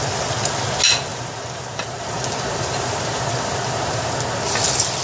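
Akra, a grated-malanga fritter, frying in hot oil in a saucepan: a steady sizzle with small crackles. A single sharp click about half a second in.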